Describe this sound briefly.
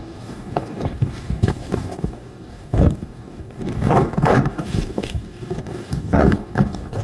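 Large zipper on a BedRug bed liner being drawn along the seam that joins the carpet-faced floor and sidewall pieces, in irregular pulls and scrapes, mixed with the rustle and shuffle of the liner panels being handled.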